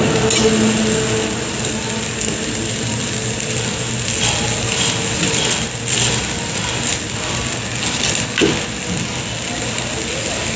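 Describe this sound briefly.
Egg dosa frying faintly on a hot tawa while a wooden spatula spreads beaten egg over it, with a few sharp taps and scrapes of the spatula.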